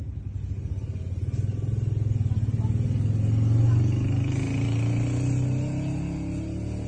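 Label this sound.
vehicle engine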